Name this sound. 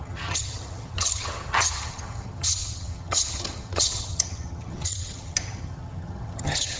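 hand tool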